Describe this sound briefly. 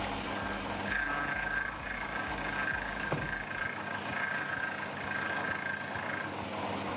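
Bench mill-drill running, its spinning cutter milling a metal workpiece held in a vise: a steady motor hum and whine with the grind of the cut.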